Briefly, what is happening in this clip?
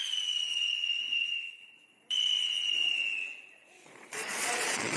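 Whistling firecrackers on the ground give high whistles that slowly fall in pitch, three in turn.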